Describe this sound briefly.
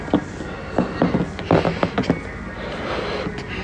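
Handling noise from a cloth Christmas stocking being felt and rummaged by hand.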